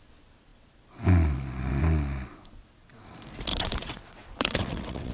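A person's loud, drawn-out snore, followed a second later by a run of knocks and scraping as a heavy bag is hauled along.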